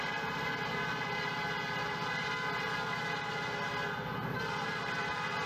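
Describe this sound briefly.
Diesel locomotive air horn held in one long, steady blast over the low rumble of the passing train.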